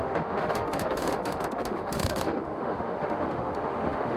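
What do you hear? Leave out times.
Wind buffeting a phone's microphone on a moving 49cc scooter: a dense, steady rush with constant crackling pops.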